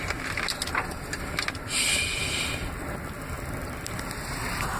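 Car cabin noise while driving slowly: a steady low engine and road rumble, with a brief hiss about two seconds in.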